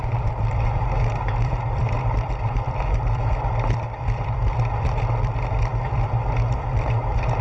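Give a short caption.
Steady low rumble of wind and road vibration picked up by a handlebar-mounted GoPro Hero 4 as a bicycle rolls along a concrete path, with small ticks and knocks from the joints and cracks in the pavement.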